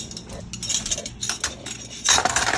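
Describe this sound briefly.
Metal cutlery clinking and clattering as it is lifted out of a dishwasher's cutlery basket and dropped into a kitchen drawer. The clinks come in short clusters.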